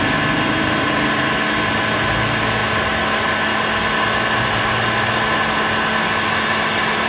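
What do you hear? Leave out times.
Hot air rework station blowing steadily through its nozzle onto a phone logic board to heat the solder, a steady rush of air with a thin whine over it.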